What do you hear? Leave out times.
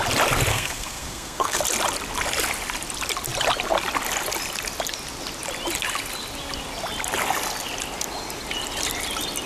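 Frogs croaking.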